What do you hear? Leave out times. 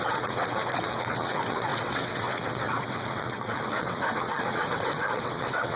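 Huskies panting and scuffling as they play on grass.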